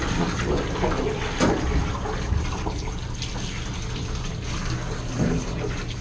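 Water running steadily from a handheld sprayer hose onto a dog's wet coat in a stainless steel grooming tub, a continuous hiss and splash.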